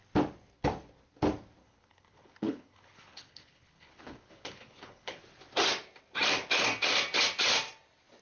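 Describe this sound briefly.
Hand socket ratchet driving the rear rack's mounting screws: scattered sharp metallic clicks and knocks.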